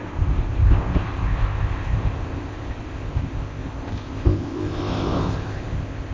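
Wind buffeting the microphone on a fast downhill bicycle ride: a steady low rumble, with a louder, brighter swell of rushing noise about four and a half seconds in.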